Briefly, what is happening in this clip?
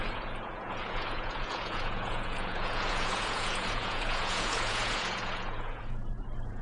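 Sailing yacht under engine with sails up: the engine's steady low hum beneath the rush of water along the hull.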